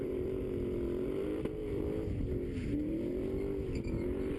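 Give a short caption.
BMW V8 engine held at high revs, its pitch dipping and rising again and again as the car spins its tyres in a smoking burnout.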